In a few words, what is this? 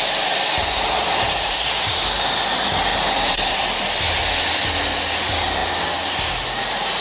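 pressure washer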